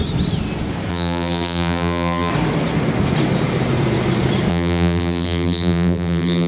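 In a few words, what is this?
bird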